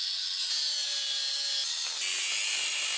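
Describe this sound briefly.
A handful of sharp knocks.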